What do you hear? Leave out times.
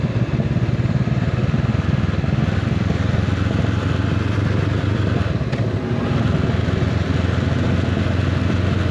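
Honda CB500X's parallel-twin engine running steadily as the motorcycle rides along.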